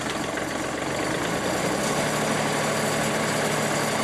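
Kubota engine of a band sawmill just after starting, picking up speed over the first couple of seconds and then running steadily at about 1500 rpm.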